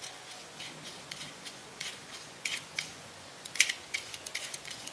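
The metal focusing helicoid of a Konica C35 MF lens turned by hand: a faint little rattle of light, irregular ticks, several a second. The owner puts the rattle down to the helicoid having no grease.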